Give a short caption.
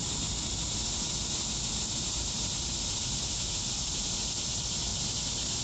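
Steady, high-pitched drone of insects in the trees, unchanging throughout, over a low rumble.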